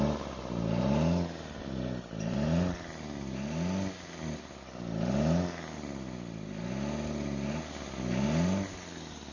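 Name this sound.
diesel engine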